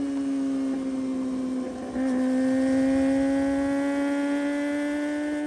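Kawasaki Ninja ZX-25R's inline-four engine, through a Yoshimura aftermarket exhaust, running at high revs under way. The note breaks briefly about two seconds in, comes back louder and climbs slowly, then dips again for a moment near the end.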